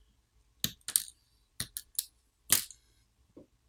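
A series of sharp, small clicks, about eight at uneven spacing, as a plastic pry tool pops flex-cable connectors off a smartphone's main board.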